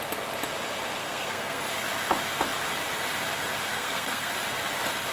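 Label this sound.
hand mixer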